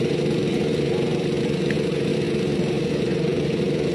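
Passenger ship's engine running steadily, a constant hum with a strong, even drone.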